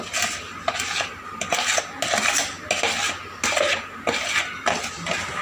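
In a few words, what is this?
spoon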